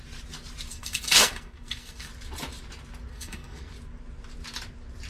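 Velcro straps of a travel organizer bag being pulled tight and fastened onto a suitcase: a run of scratchy rustles and rasps, with one sharp rasp about one and a half seconds in and another near the end.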